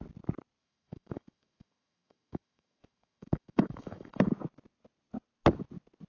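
Handling noise from the recording device being picked up and moved: irregular knocks, taps and rubbing right on the microphone, sparse at first, then denser, with sharp knocks and the loudest rubbing near the end.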